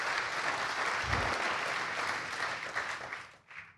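Congregation applauding steadily, the clapping thinning out and dying away about three and a half seconds in with a few last claps.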